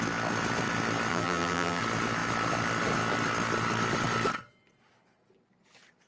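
Electric vacuum pump running steadily with a motor hum and a steady whine, pulling vacuum on a filter flask; it cuts off suddenly about four and a half seconds in.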